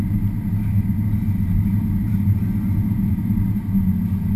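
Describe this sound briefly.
Car driving slowly on a narrow country road, heard from inside the cabin: a steady low rumble of engine and tyres on the road, with a few short bumps.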